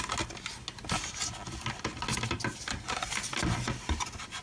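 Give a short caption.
Opened plastic housing and parts of a Black and Decker cordless pet vacuum being handled: irregular plastic clicks, taps and scrapes.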